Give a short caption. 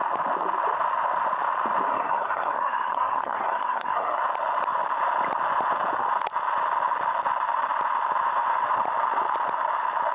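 Underwater ambience picked up by a submerged camera: a steady, muffled rushing hiss of water with scattered sharp clicks.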